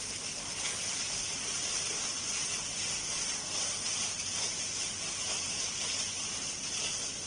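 Plastic bag rustling and crinkling in the hands, over a steady high hiss.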